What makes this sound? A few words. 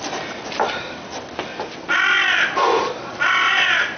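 kettlebell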